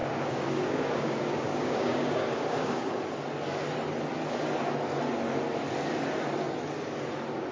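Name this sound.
race car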